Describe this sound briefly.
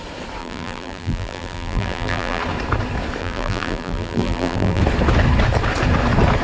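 Mountain bike ridden over a rough dirt trail: continuous rattling and knocking of the bike over bumps with tyre noise on the ground, and a faint whine that comes and goes.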